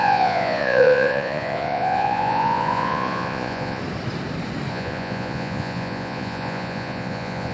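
Wailing siren of an emergency vehicle: its pitch slides down until about half a second in, then climbs again and fades out about three and a half seconds in. Steady traffic noise runs underneath.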